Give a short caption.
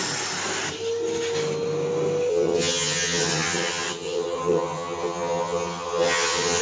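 Numatic Henry vacuum cleaner running, its hose nozzle sucking at a pair of sweatpants; the suction hiss and motor note waver as the fabric covers and uncovers the nozzle.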